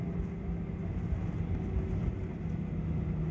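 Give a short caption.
Cabin noise inside an Airbus A320 rolling on the ground after landing: a loud, steady low rumble from the wheels and airframe, with the engines' hum holding a few faint tones that drift slightly in pitch.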